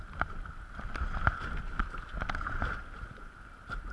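Kayak paddling: water splashing and dripping off the paddle blades in short sharp ticks, over steady running water and wind rumble on the microphone.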